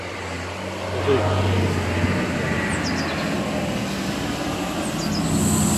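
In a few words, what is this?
bus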